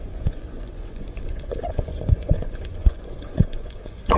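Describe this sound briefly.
Underwater sound on a diver's camera: a low steady wash, gurgling bubbles, and scattered sharp clicks and knocks.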